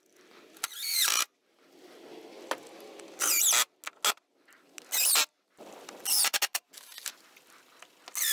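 Cordless drill driving wood screws through a door cross brace into the boards: about five short runs of a whining motor, each falling in pitch, with a few sharp clicks between.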